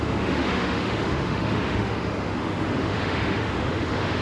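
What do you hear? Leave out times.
BMW R 1150 RS's boxer twin running at a steady road speed under constant wind noise, with several brief louder whooshes.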